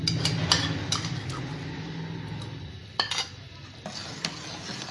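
A metal ladle stirring thick carrot, rice and milk pudding (gajrela) in a steel pot, clinking and scraping against the pot several times. A low hum runs underneath and fades away.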